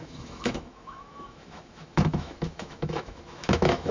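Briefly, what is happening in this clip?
Irregular knocks, scrapes and crackles from hands handling a plastic whitewater kayak's hull and cockpit rim, coming in clusters with short lulls between.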